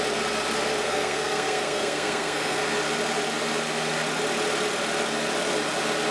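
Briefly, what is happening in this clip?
Husqvarna 150BT leaf blower's two-stroke engine, freshly rebuilt with a new piston and cylinder, running at idle while its generic aftermarket carburettor is adjusted with a screwdriver.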